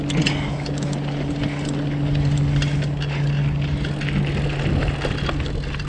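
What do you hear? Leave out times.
Bicycle being ridden along a trail.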